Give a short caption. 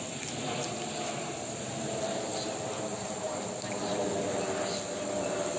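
Steady insect chirring from the grass.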